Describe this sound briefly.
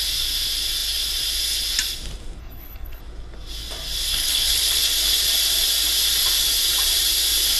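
Instant Pot electric pressure cooker venting steam through its turned steam release valve in a steady hiss: a manual (quick) pressure release.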